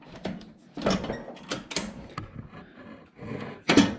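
Steel deck height lift lever on a Craftsman lawn tractor being moved along its notched slot, clunking and rattling in a series of sharp metal knocks, loudest near the end.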